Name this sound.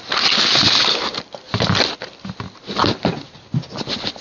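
paper wrapper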